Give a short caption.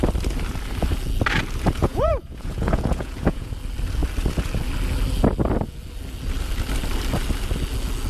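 Mountain bike riding fast along a dirt forest trail: a steady low rumble of tyres and wind.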